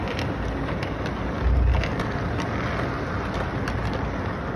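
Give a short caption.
Model electric train cars rolling past on the track, a steady rolling rumble with irregular small clicks of wheels over the rail joints.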